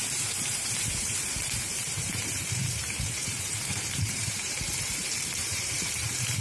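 Sliced ivy gourd sizzling in hot oil in a nonstick frying pan: a steady hiss with fine crackles, a little louder just as the slices go in.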